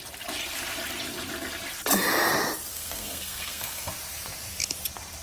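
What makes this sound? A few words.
toilet flush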